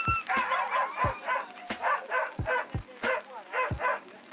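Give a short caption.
Dogs on leads whining briefly.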